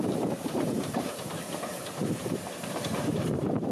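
NGG16 Garratt articulated narrow-gauge steam locomotive No. 143 moving off past the platform and away: a hiss of steam with irregular clanks and clicks from its wheels and motion.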